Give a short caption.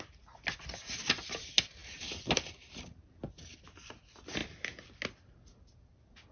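Close handling noise of a hand-held Swiss Army multi-tool.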